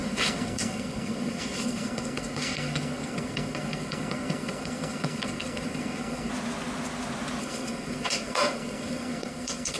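Soft taps and rustles of makeup being handled, then a few sharp clicks in the last two seconds as a cushion compact and a lip tint bottle are handled, over a steady low room hum.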